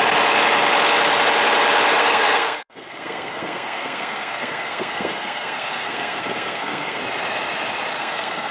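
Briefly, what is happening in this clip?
Large John Deere tractor's diesel engine running loud and steady, heard close up with many steady whining tones.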